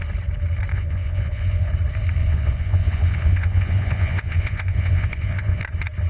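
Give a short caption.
Airflow over the microphone of a camera mounted on a hang glider in flight: a loud, steady low rumble with scattered crackles and a faint whistle that drifts slowly up in pitch.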